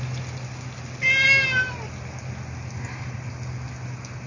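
A domestic cat meows once, a short, high meow about a second in.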